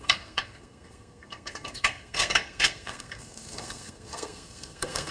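Light metallic clicks and scrapes of a Schrader air-fill valve stem, fitted with a hex nut and star washer, being fed from behind through a drilled hole in a steel diamond-plate bumper. The clicks come in a small cluster in the middle and again near the end.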